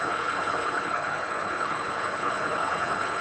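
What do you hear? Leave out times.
CNC milling machine spindle running steadily while a twist drill cuts into the induction-hardened cast-iron bed of a lathe: a steady high whine over even machine noise.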